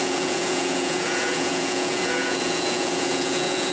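CNC lathe drilling into spinning solid brass stock with a long twist drill: a steady machine whir with a constant hum that stays even throughout.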